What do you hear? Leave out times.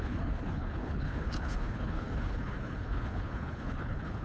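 Low, steady hum of distant city traffic.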